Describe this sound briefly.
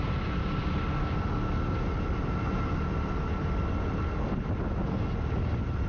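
Motorcycle engine running steadily while riding at about 25 mph, with constant wind and road rush.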